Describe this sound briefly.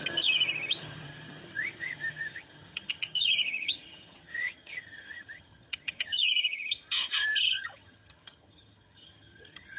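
Asian pied starling singing: a varied run of short rising whistles, fast buzzy warbled trills and sharp clicks.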